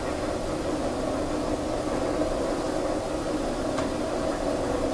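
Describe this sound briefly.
A steady, rushing drone like a distant engine.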